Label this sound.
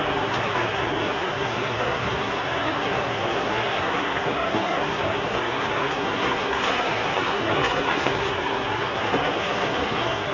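river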